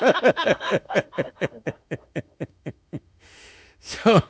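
Laughter: a quick run of short laughs that fades over about three seconds, a breath, then two or three louder laughs near the end.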